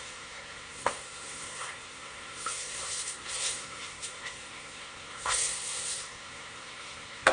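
An aquarium hood being lifted and fish food shaken into the tank: a few light clicks and knocks and two brief hissy rattling bursts as the food comes out. A sharp click near the end is the loudest sound. Under it all runs the steady faint hiss of the tank's air bubbler.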